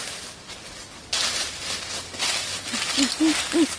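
Footsteps and rustling through dry fallen leaves, louder from about a second in, with three short syllables from a person's voice near the end.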